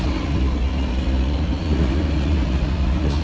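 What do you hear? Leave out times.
Alexander Dennis Enviro 200 MMC single-deck bus heard from inside the passenger saloon while under way: a steady engine and road rumble.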